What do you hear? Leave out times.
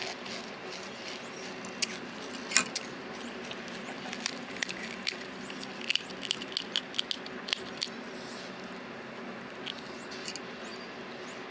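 Scattered sharp clicks and crackles over a steady low hum.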